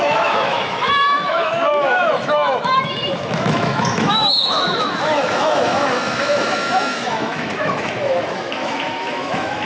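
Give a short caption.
Basketball game in a gym: a ball dribbling on a hardwood floor amid continuous shouting from players and spectators.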